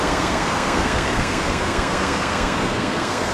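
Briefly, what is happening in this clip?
Whitewater rapids rushing steadily.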